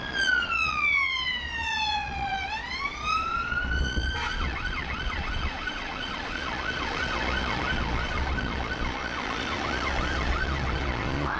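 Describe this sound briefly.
Emergency sirens. A fire engine's siren wails in a slow rise and fall.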